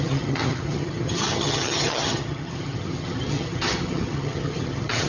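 Pan of kangkong and egg soup simmering on a gas stove under a glass lid: a faint steady hum with a few short hissing surges, the loudest about one and a half seconds in.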